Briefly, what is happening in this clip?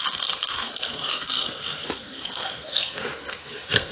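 Crunching and chewing of crispy snack chips in the mouth.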